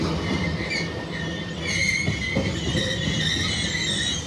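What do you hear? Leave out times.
Freight train tank cars rolling past at close range: a steady rumble of wheels on rail, with high-pitched, wavering wheel squeal throughout.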